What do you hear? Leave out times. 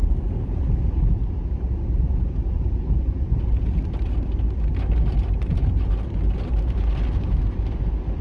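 A car driving on a rain-soaked street: a steady low engine and road rumble.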